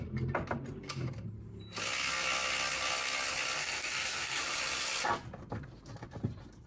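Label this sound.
power ratchet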